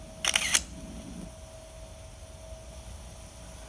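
SLR camera shutter firing once: a quick cluster of sharp mechanical clicks about half a second in, followed by a faint steady hum.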